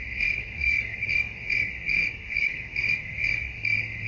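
Insect chirping, one high note repeated evenly about twice a second. It cuts in and out abruptly, as an edited insert.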